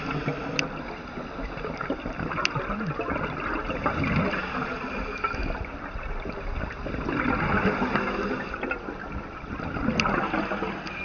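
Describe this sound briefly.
Scuba breathing heard underwater.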